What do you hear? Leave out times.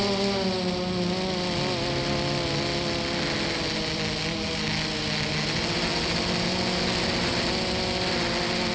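Armattan FPV quadcopter's electric motors and propellers whining in flight, heard from a camera on the quad, with the pitch rising and falling as the throttle changes over a steady rushing hiss.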